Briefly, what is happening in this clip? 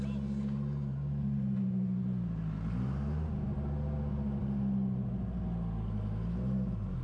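Twin-turbo Dodge Viper V10 engine running loudly.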